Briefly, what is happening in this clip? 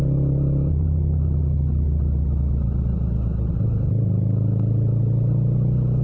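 Yamaha MT-07's 689 cc parallel-twin engine running with no wind noise.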